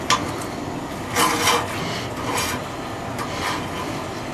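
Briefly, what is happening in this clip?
A steel oil dipstick sliding and scraping in its tube on a Caterpillar 3208 marine diesel as it is reseated to recheck the oil, in a series of short rubbing scrapes over a steady background hum.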